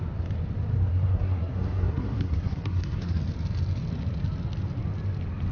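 Outdoor ambience in a paved pedestrian street: a steady low rumble with a few faint clicks and distant voices of passers-by.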